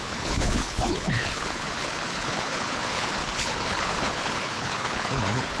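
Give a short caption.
Steady hiss of heavy rain and strong wind.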